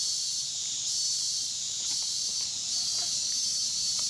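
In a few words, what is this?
insects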